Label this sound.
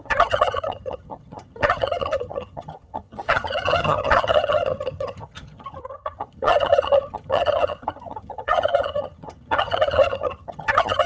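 turkey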